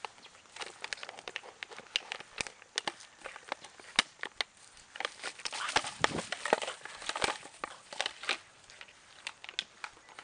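A 2-liter plastic soda bottle crinkling and crackling in irregular snaps as a Boston terrier bites and shoves it around. The snaps come thickest a little past the middle.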